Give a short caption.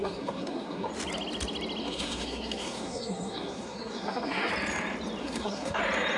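Grey heron nesting colony.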